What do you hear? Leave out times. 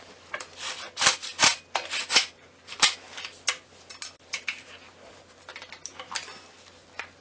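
Socket ratchet clicking in irregular short bursts, with metal tools clinking against bolts, as the starter motor's mounting bolts are run in and tightened.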